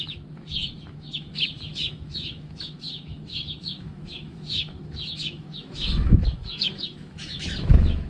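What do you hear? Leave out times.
House sparrows chirping.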